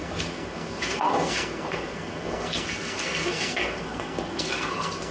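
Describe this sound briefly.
Watery masala gravy in a pot on the stove, just thinned with water, spluttering and popping: a few wet clicks.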